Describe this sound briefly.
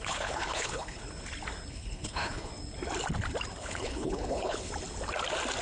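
Water sloshing and splashing around a small boat in irregular bursts as it works along a gill net in the water, with some trickling and dripping.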